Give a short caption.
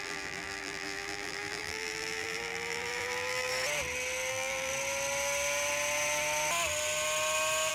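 Racing sidecar's engine at full race pace, heard onboard with wind rush.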